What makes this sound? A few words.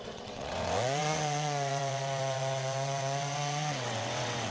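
chainsaw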